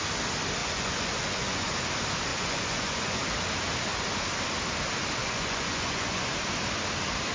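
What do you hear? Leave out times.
Waterfall.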